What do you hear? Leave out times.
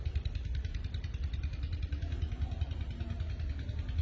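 An engine running steadily with a low rumble and a fast, even pulse.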